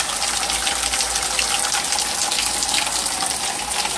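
Heavy rain pouring down: a dense, steady hiss with many drops splashing close by.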